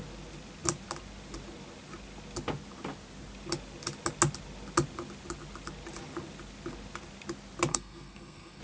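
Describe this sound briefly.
A lock pick and tension wrench working inside the keyway of a six-pin Yale euro cylinder. They make light, irregular metallic clicks and ticks, some in quick little clusters, as the pick moves against the pins and warding.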